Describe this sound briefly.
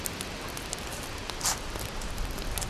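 Small wood campfire in a steel fire ring crackling, with scattered sharp pops.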